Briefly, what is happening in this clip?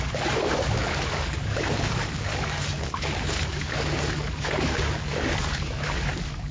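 Water splashing and streaming out of a large mesh net fish trap as it is shaken and heaved in shallow water, in irregular surges.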